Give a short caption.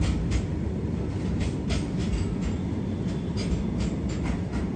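Freight train of covered boxcars rolling past close by.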